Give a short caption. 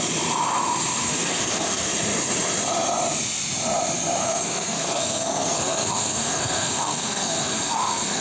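Compressed air hissing steadily through a gravity-feed paint spray gun as it sprays paint.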